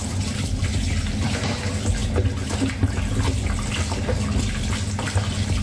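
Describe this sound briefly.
Kitchen tap running steadily into a sink, the stream splashing over hands and a whole milkfish being rinsed in a plastic basin.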